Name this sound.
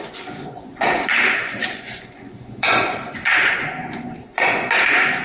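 billiard balls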